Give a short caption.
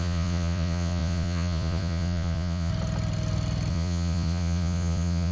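Engine of an AGT KRT23 mini tracked skid steer running steadily while the machine is driven.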